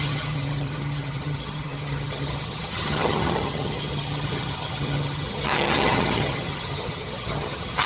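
Steady low hum of running machinery, with several short hissing rushes that fade out, the loudest about five and a half seconds in and another near the end.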